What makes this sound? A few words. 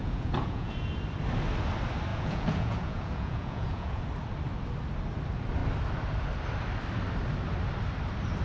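traffic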